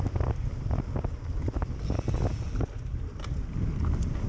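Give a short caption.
Wind noise rumbling on the camera microphone of a mountain bike descending a dirt singletrack at speed. Frequent short clicks and knocks come from the bike rattling over the trail throughout.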